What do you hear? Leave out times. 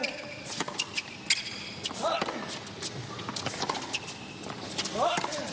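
Tennis rally on a hard court: repeated sharp pops of racket strings striking the ball and the ball bouncing.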